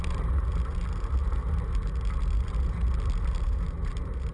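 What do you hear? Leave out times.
Dog scooter rolling fast over a gravel road, a loud steady rumble of its tyres and frame carried through the handlebar-mounted camera.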